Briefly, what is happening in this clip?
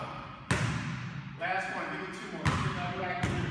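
A basketball bouncing on a hardwood court, about nine sharp, irregularly spaced thuds, each ringing on in the bare room's echo.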